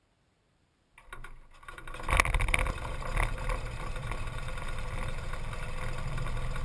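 Cessna 182P's six-cylinder piston engine being started: the starter cranks the propeller from about a second in, the engine catches with a loud burst of firing about two and a half seconds in, then settles into a steady idle.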